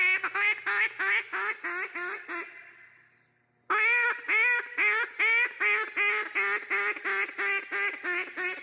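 Duck call blown in two runs of quick, evenly spaced quacks: about ten, a pause of about a second, then about eighteen more that trail off softer near the end.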